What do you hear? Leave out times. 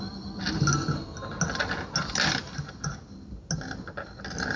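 Small clicks and handling noises of fingers working at a fly-tying vise and hook.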